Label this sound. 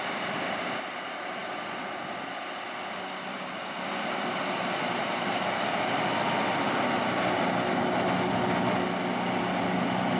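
rail grinder train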